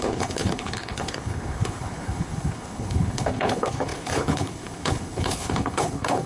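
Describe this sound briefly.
Clear plastic packaging of a card collection box being handled, with scattered crinkles and clicks.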